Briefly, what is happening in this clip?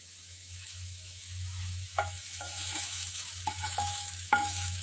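A spatula scraping fried bitter gourd slices out of a nonstick frying pan into a pan of curry.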